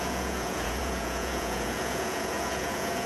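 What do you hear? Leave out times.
Commercial stir-type popcorn kettle running: a steady mechanical rumble and hiss from its burner and stirring-arm motor while the oil heats.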